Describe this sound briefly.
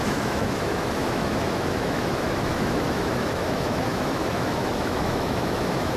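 Whitewater rapids of a fast, boulder-strewn river, rushing loud and steady without a break.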